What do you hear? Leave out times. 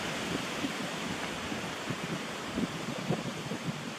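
Wind blowing across the microphone.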